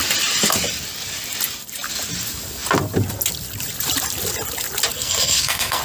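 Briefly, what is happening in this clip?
Irregular sharp knocks and clatter on a small boat's hull while a fishing net is thrown and hauled aboard over the gunwale by hand, with stretches of splashing and rustling in between.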